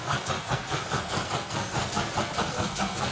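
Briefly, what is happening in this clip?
Steam locomotive working hard, its exhaust chuffing in a rapid, even rhythm.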